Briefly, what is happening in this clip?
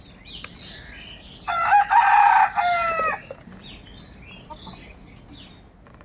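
House crows cawing.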